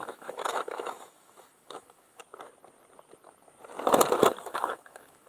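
Close rustling and crunching handling noise in irregular clusters, loudest about three and a half seconds in: an angler handling gear and a freshly landed fish on the grass.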